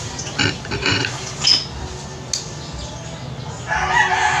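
A few sharp clicks and scrapes of a knife against clam shells and the plate during the first half. About four seconds in, a rooster starts crowing, a pitched call that falls slightly toward its end.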